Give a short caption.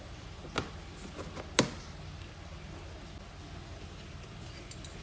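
Clear plastic storage tubs and their lids being handled: a few sharp plastic clicks and knocks.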